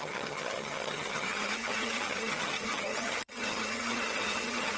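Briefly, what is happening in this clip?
Electric countertop blender blending avocado and milk into a milkshake: after a few faint clicks.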